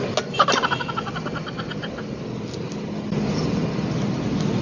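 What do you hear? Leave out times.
Fuel dispenser pump humming steadily as a scooter's tank is filled.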